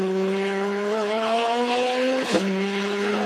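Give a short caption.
Rally car's small petrol engine accelerating hard under full throttle.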